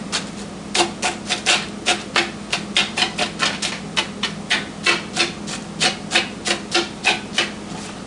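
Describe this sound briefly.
Tempura batter drops frying in hot oil with a faint steady sizzle and a few sharp clicks.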